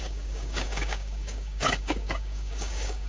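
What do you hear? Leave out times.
Dry baking ingredients tipped into a stainless-steel stand-mixer bowl, with a paper baking-soda packet rustling and crinkling.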